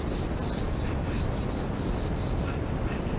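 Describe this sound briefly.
Coloured pencil shading on paper: a steady, fast scratching of back-and-forth strokes, with a few sharper strokes standing out now and then.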